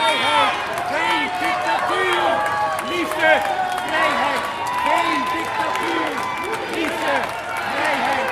Museumplein, Amsterdam, Nederland - Love, freedom, no dictatorship
Weekly demo against corona measures
Noord-Holland, Nederland